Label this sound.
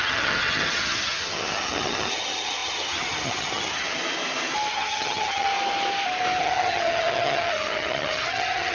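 steam cleaner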